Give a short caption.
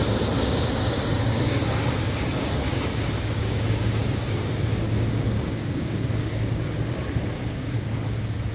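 Boeing 777X's GE9X turbofan engines running at taxi power as the jet rolls past.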